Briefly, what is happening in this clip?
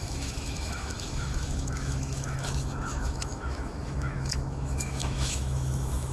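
Spinning reel handled on a creek bank.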